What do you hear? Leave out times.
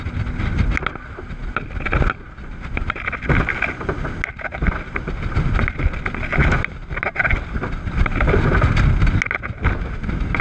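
Rigid inflatable speedboat running fast over chop: the steady drone of its twin Yamaha 350 hp V8 four-stroke outboards under wind noise, with irregular thuds as the hull hits the waves.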